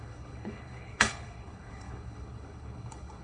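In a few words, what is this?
egg cracking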